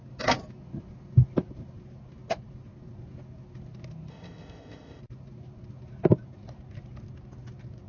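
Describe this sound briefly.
Wire whisk beating eggs in a glass bowl.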